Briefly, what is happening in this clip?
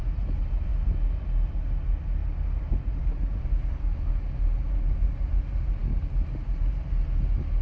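Steady low rumble and drone of the container ship CMA CGM Mumbai's machinery as the ship moves slowly past close by, with a few faint steady tones in the low hum.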